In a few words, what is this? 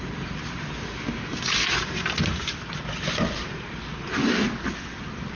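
handling noise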